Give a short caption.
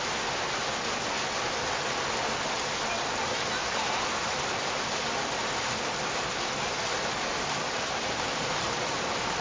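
Artificial garden waterfall: a column of water falling from a spout high on a stone wall and splashing steadily into a shallow pool below.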